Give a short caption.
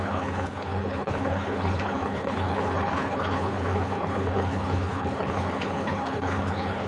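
Saucepan of cabbage and minced-pork soup simmering on a portable induction cooker, its steady electric hum under the noise of the bubbling water.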